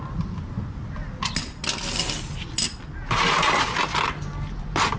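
A few sharp metal clinks and two scraping stretches: a socket ratchet set down on a concrete floor and a plastic oil drain pan slid into place under the engine.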